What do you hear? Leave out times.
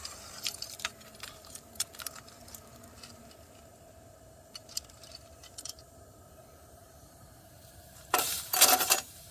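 A steel ladle scraping and clinking among the steel wheel-weight clips floating on molten lead alloy.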